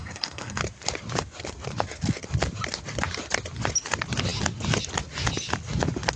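Footsteps on a packed dirt farm track: a calf's hooves and the steps of the person leading it on a rope, heard as irregular clicks and soft thuds.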